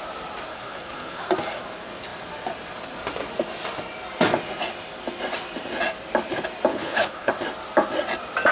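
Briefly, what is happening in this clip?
Kitchen utensils and dishes clattering at a food stall: irregular knocks and clinks of metal and crockery.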